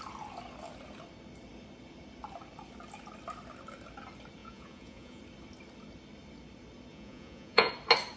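Water poured from a glass measuring cup into a clear glass cup, a faint trickle whose pitch shifts as the cup fills. Near the end, two sharp knocks of glass on a hard surface.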